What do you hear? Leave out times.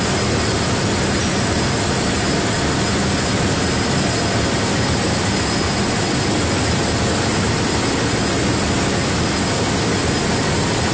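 Loud, steady drone of a running diesel engine, unchanged throughout, with a thin high whine above it.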